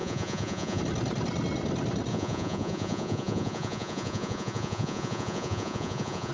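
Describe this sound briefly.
Engine of an outrigger fishing boat running steadily with a fast, even pulse.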